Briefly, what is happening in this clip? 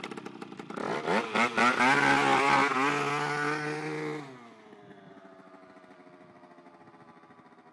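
Tuned Aprilia Rally two-stroke scooter with a Malossi MHR expansion-chamber exhaust, revving hard as it pulls away, its note climbing.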